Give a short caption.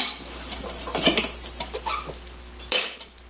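Steel tyre irons clinking and knocking against a motorcycle's cast wheel rim and each other as a new tyre's bead is levered on.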